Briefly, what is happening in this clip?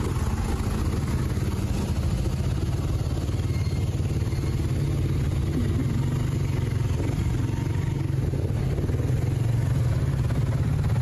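Motorcycle engine running steadily at low speed as it is ridden slowly through stopped traffic.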